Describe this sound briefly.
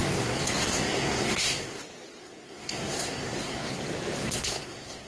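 Dry leaf litter crunching and rustling underfoot and under hands as a person moves through forest undergrowth, with several sharp snaps of dry twigs and sticks breaking.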